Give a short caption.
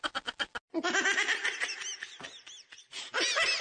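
High-pitched laughter in rapid ha-ha pulses, coming in three runs with short breaks between them. It starts abruptly from silence.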